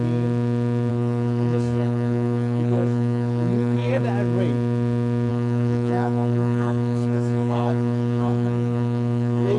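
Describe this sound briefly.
Steady electrical mains hum with a buzzy stack of overtones, the kind a ground loop or electrical pickup leaves in a recording. Faint brief pitched sounds come and go over it.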